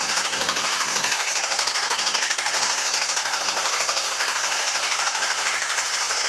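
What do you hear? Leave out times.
SY class 2-8-2 steam locomotive running along the line, heard up close on the moving engine: a loud, steady, rapid rattling that does not let up.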